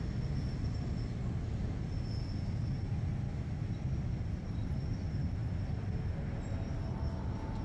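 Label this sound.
train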